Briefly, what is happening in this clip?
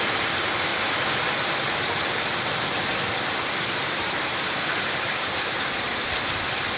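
Heavy rain falling steadily, with a few louder drips landing now and then.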